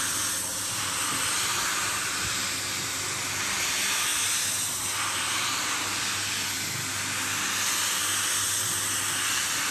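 Single-disc rotary floor scrubber running over a wet, soapy rug: a steady electric motor hum under the hiss of the rotating brush working through the foam.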